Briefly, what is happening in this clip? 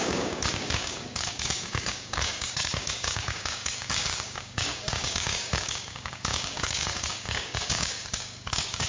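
Fireworks firing in quick succession.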